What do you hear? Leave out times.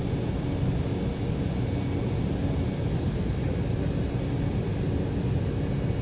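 Steady cabin noise of an Embraer 190 in flight: the drone of its GE CF34-10E turbofan engines and the airflow, heaviest in the low end, with a few faint steady tones above it.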